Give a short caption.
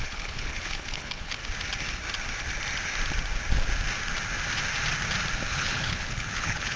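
Wind buffeting the microphone of a kiteboarder's action camera, a rumbling rush with the hiss of the board over the water.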